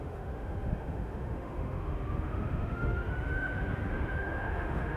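Airbus A320's IAE V2500 turbofan engines spooling up to takeoff thrust: a whine rises in pitch over about three seconds and then holds steady, over a low rumble.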